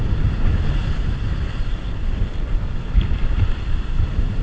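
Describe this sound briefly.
Skis sliding and scraping over groomed snow, with wind buffeting the microphone as the camera skier moves downhill.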